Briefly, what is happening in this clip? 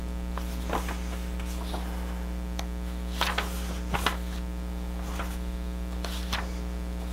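Steady electrical mains hum, with a few faint short ticks and rustles scattered through it.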